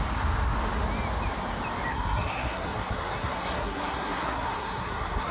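Small birds chirping faintly over a low, gusty rumble that eases about a second in.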